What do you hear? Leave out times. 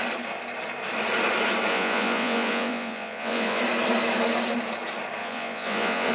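Sieg SC3 mini lathe turning cast iron with a facing tool, a scratchy cutting noise over the lathe's steady motor hum.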